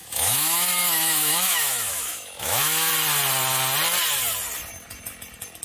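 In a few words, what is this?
chainsaw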